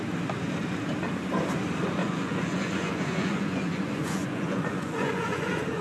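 Freight train of boxcars rolling past, a steady rumble of steel wheels on rail with a few faint clicks, heard from inside a car.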